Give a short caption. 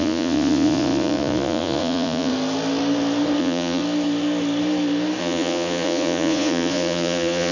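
Modified four-wheel-drive pulling truck's engine at full throttle, hauling a weight-transfer sled.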